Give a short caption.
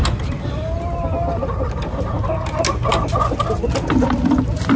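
Domestic hens clucking and calling on and off, in wavering, drawn-out notes. A few sharp clicks or knocks come through at intervals.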